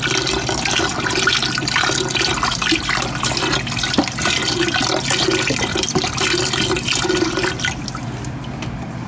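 Chicken broth pouring from a carton into a pot of thickened soup base, splashing and gurgling as it lands, easing off after about eight seconds.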